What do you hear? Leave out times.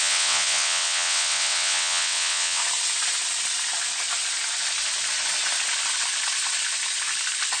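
Hot oil in a steel wok sizzling as food goes in to deep-fry.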